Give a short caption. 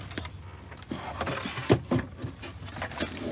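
Gear being handled and pulled out of a truck camper's rear storage compartment: a series of knocks and bumps as a wooden board is shifted and items are taken out, with rustling between them.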